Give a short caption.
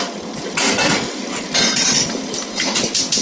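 Small dog eating from its food bowl: crunching and the food and bowl clattering.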